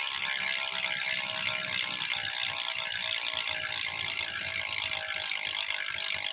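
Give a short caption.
Hope Pro 2 Evo rear hub freewheeling: its pawls click so fast that they make a loud buzz. After a few faint clicks.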